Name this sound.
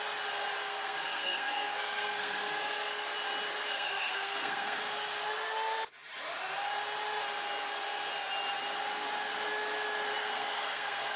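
drill, hammer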